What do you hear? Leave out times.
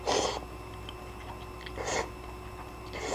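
A person slurping ramen noodles from a bowl.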